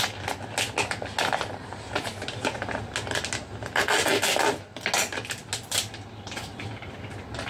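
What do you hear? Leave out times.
Clear plastic bag crinkling and rustling in the hands as a series of sharp, irregular crackles.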